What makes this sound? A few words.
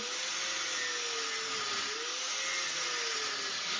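angle grinder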